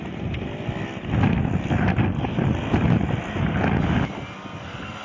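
Small scooter engine revving in surges while its rear wheel spins in deep mud and the scooter is stuck; the revving drops off about three and a half seconds in.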